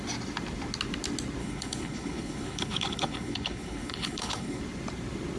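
Typing on a computer keyboard: irregular keystroke clicks, one louder key hit about four seconds in, over a steady low room hum.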